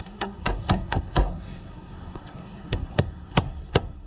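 A hammer driving standard roofing nails through the plastic flange of a solar roof vent into the roof: a quick run of about six taps in the first second and a half, then a pause, then five sharper blows about a third of a second apart.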